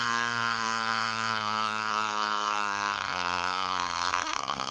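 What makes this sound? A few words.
model airplane engine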